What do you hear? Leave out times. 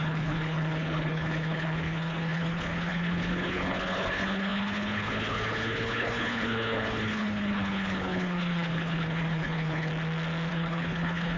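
Ministock race car's engine at racing speed, heard from inside the car. The revs swell and fall back a few times.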